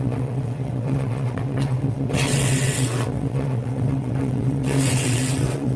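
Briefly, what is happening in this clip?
A steady low hum.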